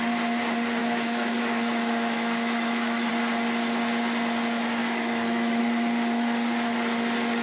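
A motor or small engine running steadily at a high, even speed, with a loud rushing hiss over its hum; it cuts off abruptly at the very end.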